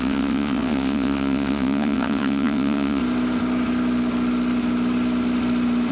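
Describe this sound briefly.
A vehicle's engine running at a steady pitch under a constant throttle, carrying the vehicle fast along a dirt track.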